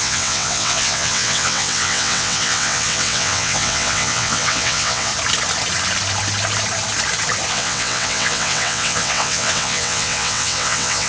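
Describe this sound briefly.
Steady sound of running water in a fish pond, even and unbroken.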